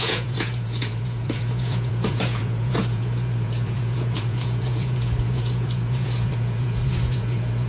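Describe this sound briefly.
Packing tape being slit with a utility knife and a cardboard box's flaps pulled open: scattered scraping and rustling.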